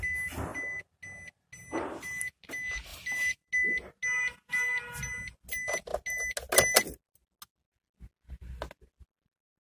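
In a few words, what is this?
car chime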